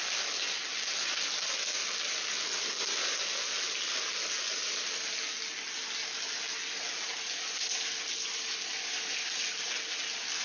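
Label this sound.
water spray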